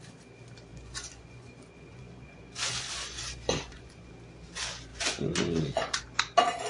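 Bay leaves being scattered by hand into a wok of pork, garlic and onions: light rustles and small clicks, with a brief pitched sound about five seconds in.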